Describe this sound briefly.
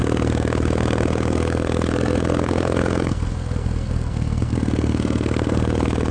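Kawasaki W1 Special's vertical-twin engine under way, pulling hard with its pitch climbing steadily through each gear.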